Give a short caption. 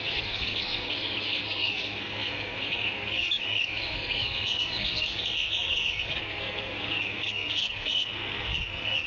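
Ospreys at the nest giving rapid, high chirping calls, continuous and dense throughout.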